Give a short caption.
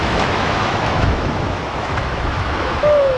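Ocean surf: waves breaking and washing up the shallows in a steady rush.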